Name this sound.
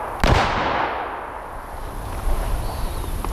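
revolver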